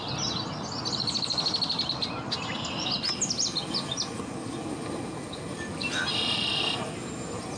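Small wild songbirds singing in the background: a rapid high trill of about a dozen notes a second about a second in, a scatter of quick high chirps a little later, and a short buzzy note near the end, over a steady low background noise.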